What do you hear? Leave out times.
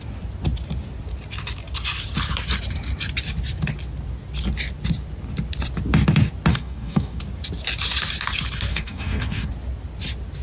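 Origami paper being folded and creased by hand: faint rustling and crinkling, with scattered sharp ticks and taps as the sheet is pressed against the table.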